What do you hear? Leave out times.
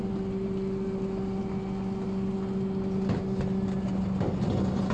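Rear-loading garbage truck's hydraulic compactor running a packing cycle: a steady hum from the engine-driven hydraulic system.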